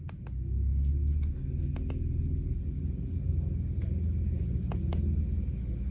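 Short sharp clicks, two at a time at first and then singly and in a close pair, from a thumb pressing the keypad buttons of a Mileseey DP20 Pro laser distance meter, over a low steady rumble.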